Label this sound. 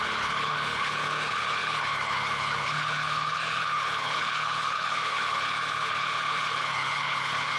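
motorcycle engine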